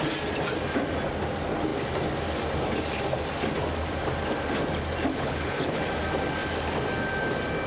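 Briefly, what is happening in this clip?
Freight train crossing a steel railway bridge.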